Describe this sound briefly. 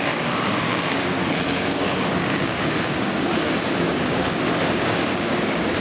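A pack of motocross dirt bikes racing together around an arenacross track, their engines running hard in a continuous dense buzz.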